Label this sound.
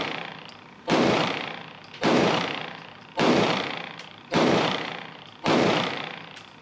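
pistol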